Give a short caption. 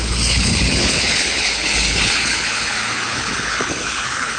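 Wind buffeting the microphone as a low rumble.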